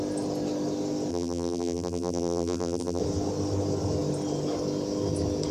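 Aquarium air pump and bubble curtain running: a steady hum with a few faint ticks.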